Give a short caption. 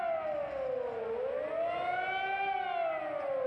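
Civil defence siren wailing.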